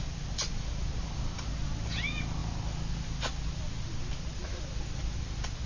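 Eating sounds from fried eel being eaten with chopsticks and fingers: two sharp clicks and a few fainter ones. About two seconds in comes one short animal call that rises and falls in pitch.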